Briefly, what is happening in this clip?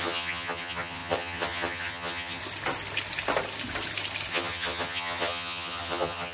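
Water running from an outdoor tap into a concrete basin, splashing as a man washes his face and hands under the stream.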